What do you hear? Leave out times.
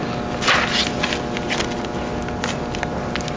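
Paper and a small plastic bag being handled: crinkling and rustling with scattered clicks.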